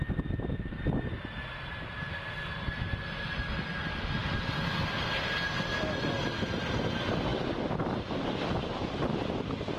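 Boeing 747 freighter's four turbofan engines on landing approach: a high whine that drops slightly in pitch, over a deep rumble, with wind buffeting the microphone.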